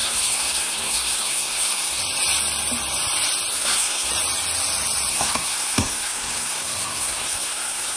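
Chicken pieces frying in ghee and masala in a pan, a steady sizzle, while a spatula stirs and scrapes against the pan with a few light knocks, the sharpest about two-thirds of the way through. The masala is being roasted down until dry.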